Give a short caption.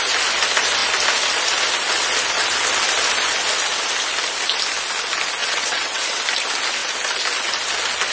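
Steady rain falling: a dense, even hiss with an occasional single drop ticking through it.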